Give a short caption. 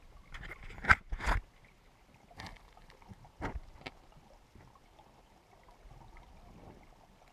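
Underwater sound of a diver in a rocky cave: a few sharp knocks early on.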